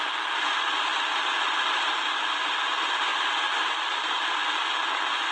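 Shortwave static from a Tecsun DR-920C portable radio's speaker as it is tuned up through the 25-metre band between stations: a steady hiss, a little louder near the end.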